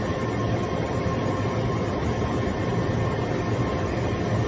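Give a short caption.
TCM Baler hydraulic metal-chip briquetting press running, with the steady hum of its hydraulic power unit and pump.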